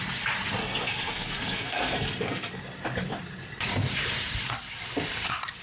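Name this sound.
sizzling butter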